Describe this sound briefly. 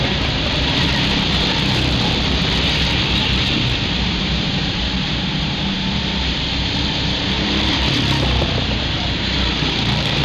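Several go-kart engines running as the karts lap an indoor track, swelling louder each time a kart passes close by and easing off between passes.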